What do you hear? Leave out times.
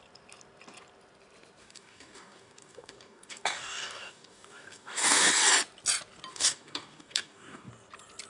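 Ramen noodles slurped hard off chopsticks.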